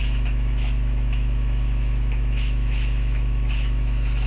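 A hand spray bottle squeezed in short spritzes, about half a dozen hisses spread over a few seconds, over a loud steady electrical mains hum.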